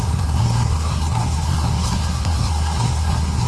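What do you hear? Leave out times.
Single-engine light airplane's piston engine and propeller running at low taxi power.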